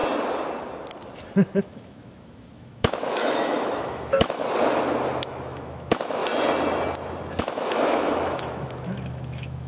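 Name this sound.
pistol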